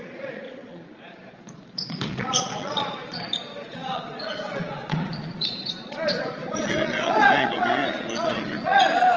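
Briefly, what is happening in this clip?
Basketball bouncing on a hardwood gym floor among shouting voices and sharp knocks, echoing in a large gym.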